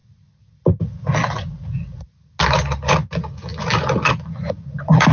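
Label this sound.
rustling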